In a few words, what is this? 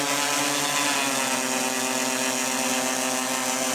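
model aircraft engine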